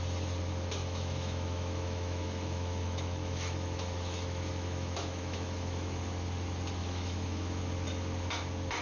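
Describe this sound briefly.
Steady, loud low hum of kitchen equipment.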